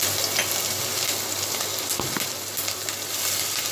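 Mustard seeds sizzling in hot oil in a kadhai: a steady hiss with many scattered sharp pops as the seeds splutter. One stronger single knock about two seconds in.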